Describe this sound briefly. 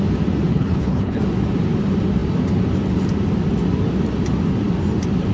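Cabin noise of a Boeing 787-8 Dreamliner on approach, heard at a window seat over the wing: a steady low rush of airflow and engine noise, with a faint steady high whine on top.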